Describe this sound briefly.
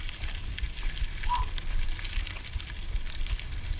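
Scott Genius full-suspension mountain bike rolling over dry dirt singletrack: the tyres crunch over dry leaves, twigs and grass in a dense run of small clicks and crackles, with knocks and rattles from the bike over bumps. A low rumble of wind on the helmet camera's microphone lies under it.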